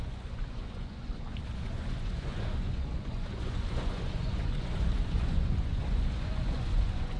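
Wind rumbling and buffeting on the microphone, with boats on the water faintly beneath it.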